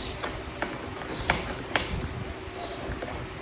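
Scattered small metal clicks and taps, irregularly spaced, as Torx screws and a hand driver bit are handled and set into a truck roof rack rail.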